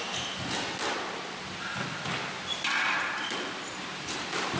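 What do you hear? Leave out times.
Squash rally: repeated sharp hits of the ball off rackets and the walls, with short high squeaks of shoes on the wooden court floor in between.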